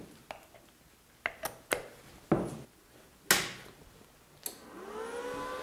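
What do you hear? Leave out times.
Knocks and clicks of the Parkside PIFDS 120 A1 flux-core inverter welder being handled.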